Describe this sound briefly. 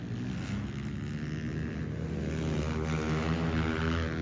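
Pit bike engines running hard, their pitch rising and falling as they rev.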